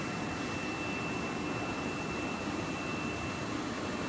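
RTP pipe production line machinery running: a steady mechanical noise with a constant high whine.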